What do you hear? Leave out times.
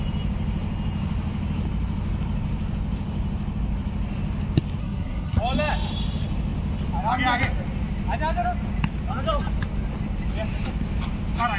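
Footballers' shouts and calls during play, scattered short bursts of voices over a steady low rumble, with a couple of sharp knocks.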